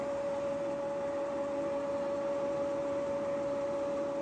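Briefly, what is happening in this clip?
Large knife-grinding wheel running with a steady, high-pitched motor hum while a knife blade is sharpened against it.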